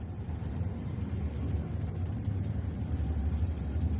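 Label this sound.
boat engine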